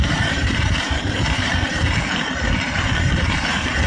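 Hand-cranked ice auger boring through lake ice, its spiral blade grinding steadily as it is turned.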